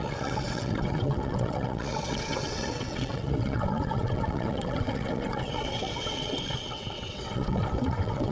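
Underwater sound of a scuba diver's breathing and exhaled air bubbles gurgling, coming in swells, the strongest about three and a half seconds in and near the end.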